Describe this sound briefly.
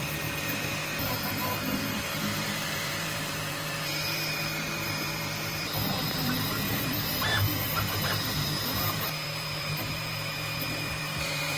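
TwoTrees SK1 CoreXY 3D printer running a print: a steady whir of its fans and motors as the print head moves.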